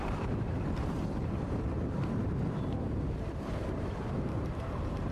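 Heavy wind buffeting the microphone of a camera on a moving motorcycle, a steady low rumble.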